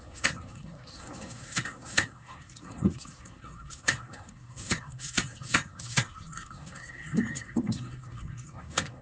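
Chef's knife slicing kamias (bilimbi) on a plastic cutting board: about a dozen sharp, irregular taps of the blade cutting through the small fruit onto the board.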